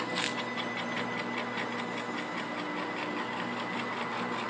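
NEMA 17 stepper motor, driven by a DRV8825 driver board from a CNC program, turning and moving the router carriage along the radial arm. It gives a steady high whine with a fast, regular ticking.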